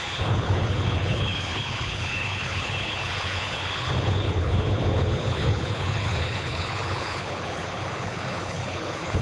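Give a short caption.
Jet engine on a VW split-window pickup running loud: a high turbine whine over a steady roar.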